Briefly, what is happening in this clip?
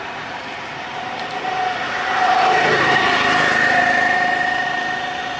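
Road vehicles passing by one after another.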